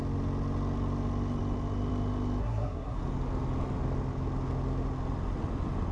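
BMW R1200GS boxer-twin engine running at a steady cruise under heavy wind and road noise. Its note shifts briefly about two and a half seconds in.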